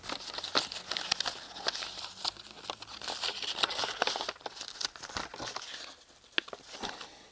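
Handling noise from an e-collar remote handset and its fabric zip case: small clicks and rustling, busy for the first five seconds and then thinning to a few single clicks.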